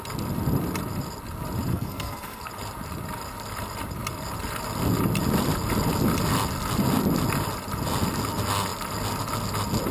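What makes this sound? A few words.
wind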